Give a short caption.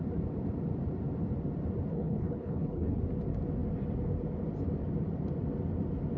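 Steady roar of an airliner cabin in flight: jet engines and rushing air, with a faint steady hum running through it.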